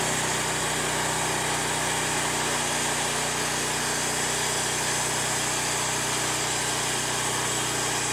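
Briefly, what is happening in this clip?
Gas engine of a portable bandsaw sawmill running steadily.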